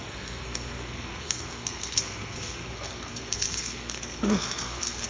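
Light, irregular clicks and crinkles of a small plastic packet being picked and pried at with the fingers, a packet that is hard to open.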